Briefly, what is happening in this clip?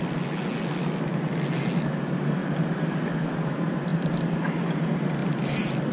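Fishing reel clicking and buzzing in short spells while a hooked trout is played on a bent rod.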